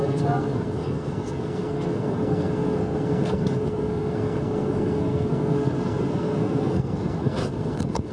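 Steady drone of an airliner passenger cabin, the dense rushing noise of engines and airflow, with a steady hum that stops about six and a half seconds in. Faint voices of passengers sit under it.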